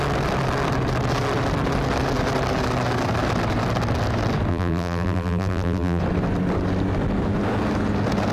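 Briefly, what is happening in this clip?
Yamaha MT-09's three-cylinder engine revving up and falling back again and again as the motorcycle accelerates and slows through corners, under heavy wind noise on the microphone.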